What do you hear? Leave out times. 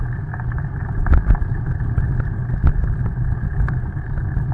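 Steady road noise on a wet bridge deck.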